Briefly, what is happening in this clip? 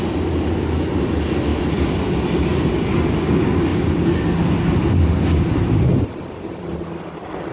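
Berlin U-Bahn train running into an underground station.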